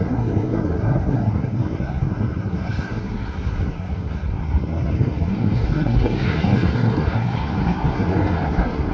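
Boeing 737 MAX 8's CFM LEAP-1B jet engines giving a steady, deep rumbling roar as the airliner rolls along the runway.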